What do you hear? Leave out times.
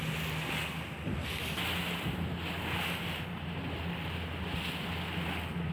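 Boat under way at sea: a steady low engine drone under wind buffeting the microphone and water rushing past the hull.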